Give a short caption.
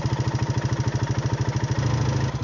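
Honda TRX 500 FPA Foreman ATV's single-cylinder engine idling steadily.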